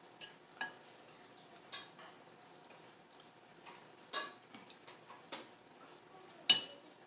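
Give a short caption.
A utensil clinking against a glass bowl.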